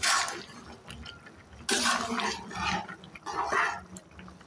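A cooking utensil stirring a pan of watery chicken and bottle gourd curry, clattering and scraping against the metal pan in a few short bursts, the loudest about two seconds in.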